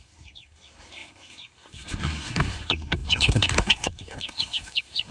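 Baby chicks peeping, a steady string of short falling cheeps. From about one and a half seconds in there is loud rustling and bumping close to the microphone for a couple of seconds, and the peeping carries on through it.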